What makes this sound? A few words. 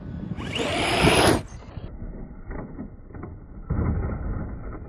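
RC truck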